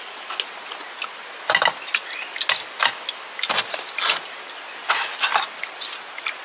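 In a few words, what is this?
clicks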